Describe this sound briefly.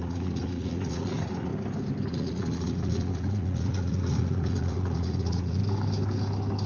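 An engine running steadily, a low even hum that grows slowly louder.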